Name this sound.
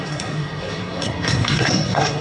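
wire connectors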